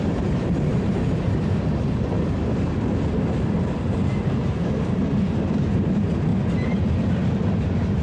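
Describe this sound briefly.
Freight cars of a CSX mixed manifest train rolling past close by, with a loud, steady rumble and clatter of steel wheels on the rails.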